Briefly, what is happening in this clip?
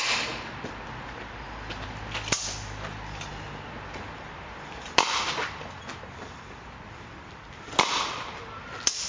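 Shamshir sabres and bucklers clashing in sword-and-buckler sparring: two dozen or so sharp, irregular clashes, some in quick pairs and some ringing briefly.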